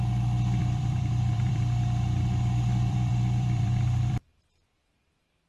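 Steady low machine drone, like a motor running, that cuts off suddenly about four and a half seconds in.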